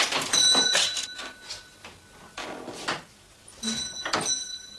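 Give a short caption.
Shop door being opened and shut, with knocks and rattles from the door.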